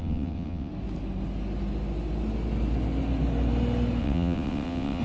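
Solaris Urbino city bus driving past close by, its drive hum growing louder as it approaches.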